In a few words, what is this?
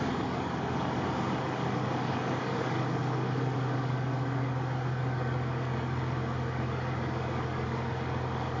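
truck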